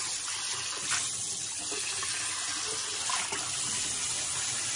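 Tap water running steadily into a bathroom sink as a shaving bowl is rinsed out under it.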